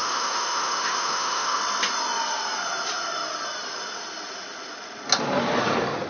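Emco F1 CNC milling machine's spindle running with a steady high whine, then winding down with a falling pitch from about halfway through, as the machine stops after the spot-drilled holes to wait for the clamp to be repositioned. A sharp click near the end, followed by a short rustle.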